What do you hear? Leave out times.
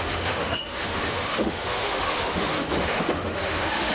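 Steady rumbling hiss of locomotives standing at a railway depot, broken by brief dropouts several times.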